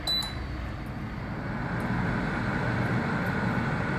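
Solara air fryer: one short beep from its touch panel just after the start, then its fan starts up, a steady rush of air that grows louder over about two seconds and runs on evenly as it begins a bake at 180 °C.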